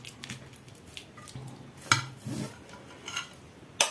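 Metal cutlery stirring grated cheese and mayonnaise in a ceramic plate: soft scraping with a few sharp clinks of metal on the plate, one about two seconds in and the loudest near the end.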